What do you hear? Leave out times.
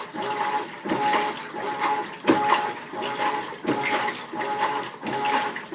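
Whirlpool WTW4800 belt-drive top-load washer agitating a full tub of laundry. Water sloshes and swishes in a steady, even rhythm with each stroke of the agitator, over a faint steady whine.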